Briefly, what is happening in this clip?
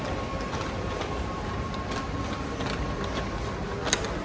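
Steady background hubbub of a shopping mall.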